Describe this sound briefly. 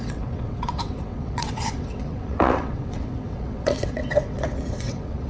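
Metal knife scraping thick peanut butter out of a stainless-steel measuring cup, with two sharp metal clinks against the cup.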